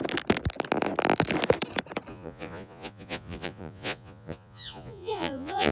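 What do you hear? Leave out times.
Fingers tapping and rubbing on a phone's microphone, making a dense run of sharp clicks and crackles.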